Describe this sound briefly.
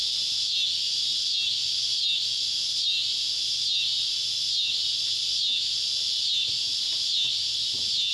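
Scissor-grinder cicadas (Neotibicen pruinosus) and swamp cicadas (Neotibicen tibicen) calling in chorus as a steady high buzz.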